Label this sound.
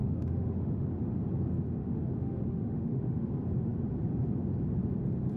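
airliner cabin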